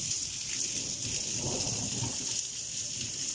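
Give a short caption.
Rain falling steadily, a constant hiss.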